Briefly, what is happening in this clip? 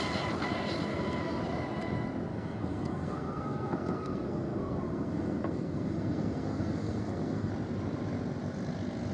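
Radio-controlled 12S electric offshore catamaran running flat out across the water: a high motor-and-propeller whine that bends up and down in pitch as the boat passes and turns, over the hiss of its spray.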